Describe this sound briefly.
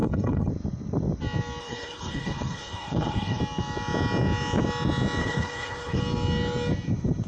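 Multi-tone horn of an approaching WDP-4D diesel locomotive.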